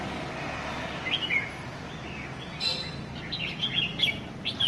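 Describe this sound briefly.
Red-whiskered bulbuls singing in their cages: short, sharp, chirpy phrases repeated again and again.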